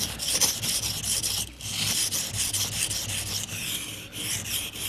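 Steel knife blade stroked back and forth on the wet 1000-grit side of a combination whetstone: a steady run of quick, gritty scraping strokes, with a short pause about one and a half seconds in. The stone is hard and cuts fast.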